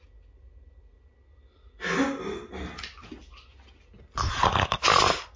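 A Boston terrier fetching a thrown rubber ball, heard as two noisy bursts of scuffling and breathing: one about one and a half seconds in, and a louder, sharper one near the end as the dog comes back up close.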